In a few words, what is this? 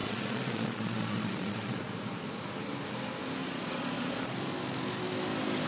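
race car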